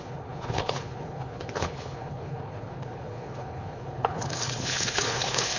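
A knife scrapes diced onion across a plastic cutting board a few times. About four and a half seconds in, the onion drops into the hot oil in the frying pan and starts sizzling steadily.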